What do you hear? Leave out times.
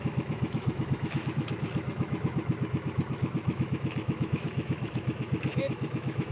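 Outrigger boat's engine running steadily with a fast, even putter.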